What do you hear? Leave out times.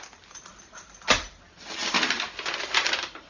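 Handling sounds: a small zippered pouch is zipped and put down with a knock.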